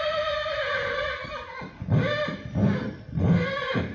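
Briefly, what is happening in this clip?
A horse whinnying: a long, wavering, high call.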